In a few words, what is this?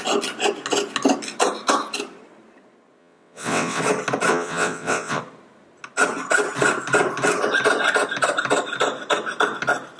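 jeweller's saw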